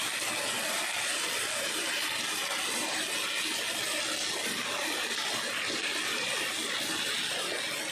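Steady sizzling of onions and tomatoes frying in a non-stick pan as handfuls of chopped bottle gourd are dropped in by hand.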